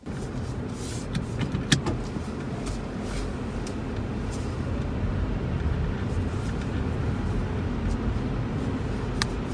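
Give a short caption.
Car on the move, heard from inside the cabin: steady engine and tyre noise, with a few light knocks.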